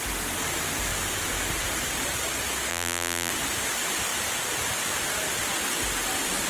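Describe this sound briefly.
Multnomah Falls, a tall two-tiered waterfall, rushing steadily: an even noise of falling water with no change throughout.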